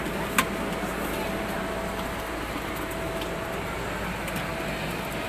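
Children's plastic ride-on wiggle cars rolling over a tiled floor: a steady rumble of hard plastic wheels, with a faint steady hum under it and one sharp click less than half a second in.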